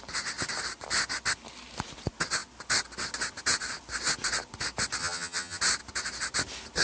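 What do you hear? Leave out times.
Wooden graphite pencil scratching on lined paper as Korean letters are handwritten: a faint, continuous run of quick short strokes.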